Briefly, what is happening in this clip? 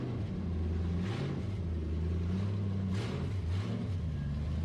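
Engine of a matte-black Lexus SC drift car revved in repeated quick blips, with a few sharp cracks among the revs.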